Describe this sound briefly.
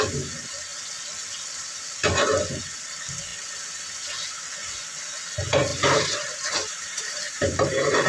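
Spatula stirring chicken feet and eggs in thick sauce in a nonstick frying pan.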